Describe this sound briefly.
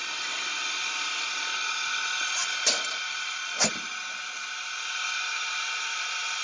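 Steam locomotive (a 1910 2-6-0 Mogul) standing under steam, with a steady hiss and a few sharp metallic clanks.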